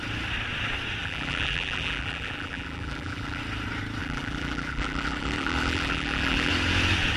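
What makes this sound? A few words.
ATV engine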